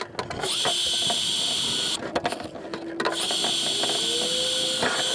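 Power drill run in two bursts, the first about half a second in and the second about three and a half seconds in, each spinning up quickly to a steady high whine; a few clicks come just before the first.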